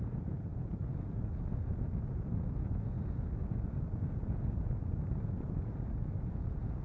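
Steady rush of airflow buffeting the microphone of a camera on a glider in flight, with no motor heard.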